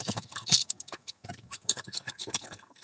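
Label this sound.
cordless screwdriver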